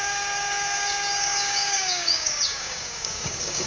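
Lada Niva climbing a steep dirt trail under power: a steady whine that falls in pitch about two seconds in as the revs drop. Birds chirp repeatedly over it.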